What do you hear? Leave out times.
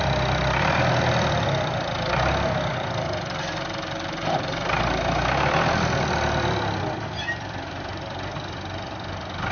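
Massey Ferguson tractor's diesel engine working under load while pulling a duck-foot tine cultivator through the soil.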